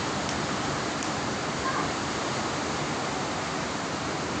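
Heavy rain pouring down as a steady hiss, with a few short ticks in the first second and a half.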